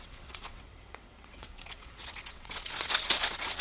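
A baseball card pack's wrapper being torn open and crinkled by hand. There are a few faint clicks at first, then from about halfway in the crinkling grows louder.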